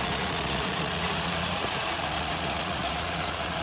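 John Deere 5210 tractor's diesel engine running steadily under load while it drives a super seeder, a continuous drone that fades a little as the tractor moves away.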